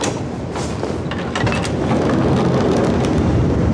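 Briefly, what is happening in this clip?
Sea surf and wind: a steady wash that fades.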